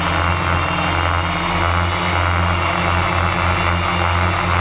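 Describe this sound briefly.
Drone motors and propellers humming steadily in flight.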